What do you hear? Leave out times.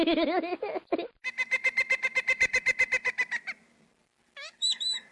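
Bird-like calls: a warbling pitched call.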